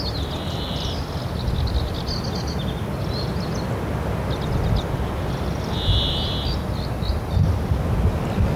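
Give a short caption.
Several small songbirds singing.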